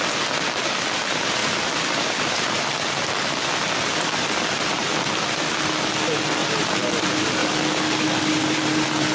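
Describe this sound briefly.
Steady rain falling: an even hiss with no break.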